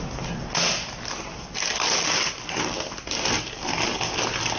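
Plastic courier satchel rustling and crinkling as it is handled, in irregular bursts, with a sharp crackle about three quarters of a second in.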